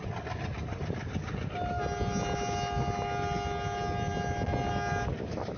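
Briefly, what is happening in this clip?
Express train running round a curve, with steady wheel-and-rail rumble and clatter from the coaches. The diesel locomotive ahead sounds its multi-tone horn: a few short toots.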